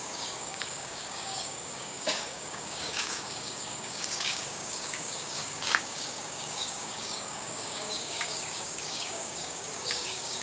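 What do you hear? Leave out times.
Steady high-pitched insect chorus outdoors, with a few scattered sharp clicks.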